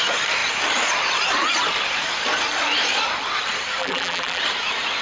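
Radio-controlled 4WD short course trucks racing on a dirt track: the high whine of their electric motors and the hiss of tyres on dirt, with one sharp knock about four seconds in.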